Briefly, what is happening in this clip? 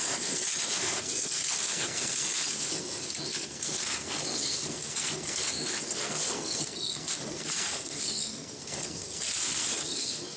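Hands crumbling dry, dusty cement balls: a continuous dense crunching and crackling as chunks break apart and powder pours back onto the pile.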